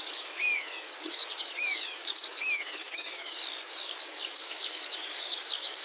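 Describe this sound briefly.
Dawn chorus of songbirds: many overlapping chirps, trills and quick whistled glides, continuous, over a steady background hiss.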